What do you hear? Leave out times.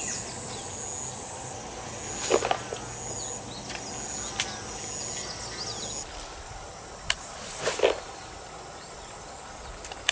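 Insects trilling in a steady, high, pulsing chirp, with scattered bird calls and a few short sharp clicks and swishes from fishing tackle being cast.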